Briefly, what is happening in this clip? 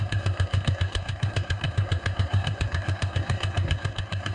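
Two-cylinder diesel engine made from half of a 1.6-litre car diesel, powering a small tractor.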